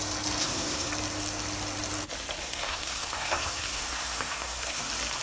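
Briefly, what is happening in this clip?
Flour-coated fish pieces frying in hot oil in a wok.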